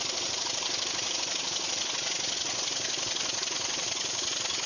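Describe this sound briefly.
Ex-BR Class 26 diesel locomotive D5343's Sulzer six-cylinder engine running under power while the locomotive travels, heard from the cab window with wind rush over the microphone.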